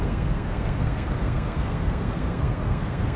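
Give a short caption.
Steady, low outdoor rumble of wind on the microphone mixed with distant traffic.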